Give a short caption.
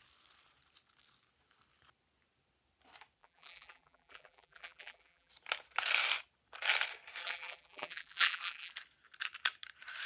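Hands working small plastic slime containers and a fabric pouch open.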